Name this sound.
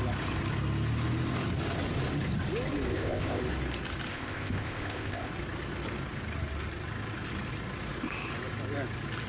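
vehicle engine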